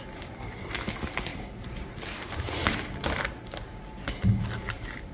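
Trading cards being slid into and pressed down in the clear plastic pocket pages of a card album: faint, scattered rustling of plastic with light clicks and taps.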